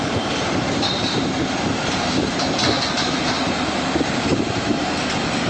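Tata Hitachi tracked excavator's diesel engine running steadily while it works against a concrete wall, with a few faint high scrapes near the middle.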